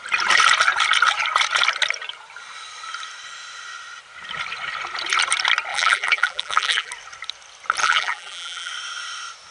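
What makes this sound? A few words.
water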